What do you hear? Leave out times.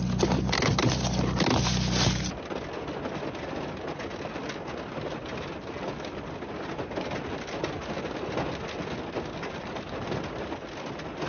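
Steady noise of a car.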